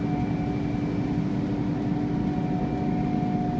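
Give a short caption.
Scania N230UD Enviro400 double-decker bus driving, heard from inside on the upper deck: a steady whining drone.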